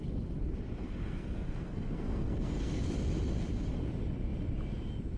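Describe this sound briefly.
Wind buffeting an action camera's microphone during a tandem paraglider flight.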